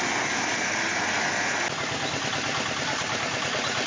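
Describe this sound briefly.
A small engine runs steadily with a fast, even pulse, under a background of people's voices.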